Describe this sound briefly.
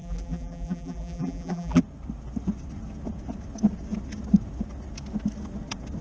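Scattered light clicks and knocks of hand work on parts and bolts in a car's engine bay, irregular, with a few sharper knocks.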